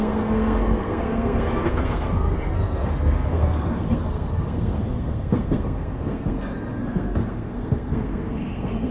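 Nagasaki Electric Tramway streetcar heard from inside as it runs along street track: a steady rumble of wheels on rail with motor hum that fades about a second in, and a few faint high wheel squeals in the middle.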